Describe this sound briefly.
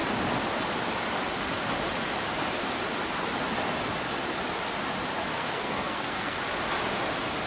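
River water rushing.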